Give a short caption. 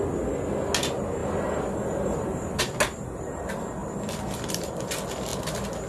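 Handling of small hard parts.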